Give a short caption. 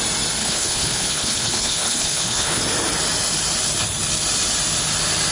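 AKJ1325F-2 fiber laser cutting machine cutting sheet steel: a steady, high hiss of the assist gas blowing from the cutting head's nozzle through the cut.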